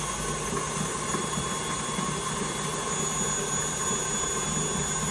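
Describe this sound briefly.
KitchenAid tilt-head stand mixer running steadily, a motor whir with a thin high whine, as it beats brownie batter in its stainless steel bowl.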